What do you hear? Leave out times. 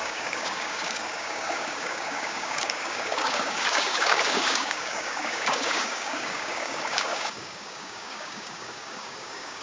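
A shallow rocky stream running steadily.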